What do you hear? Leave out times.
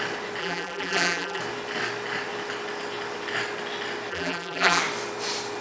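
Home aquarium equipment running: a steady hum under soft, irregular ticks and water noises.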